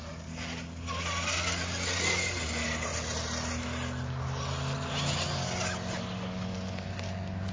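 RC4WD TF2 scale crawler's electric motor and gear drive whining as the truck drives over wet dirt, the pitch stepping up and down with the throttle. For a couple of seconds near the start there is a hissy scraping under it.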